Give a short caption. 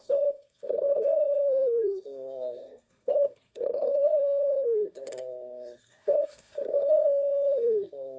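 White ringneck (collared) dove cooing loudly.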